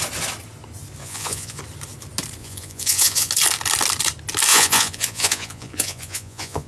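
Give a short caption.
Foil wrappers of Topps baseball card packs being torn open and crinkled by hand.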